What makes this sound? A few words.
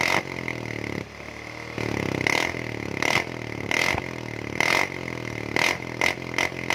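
scooter exhaust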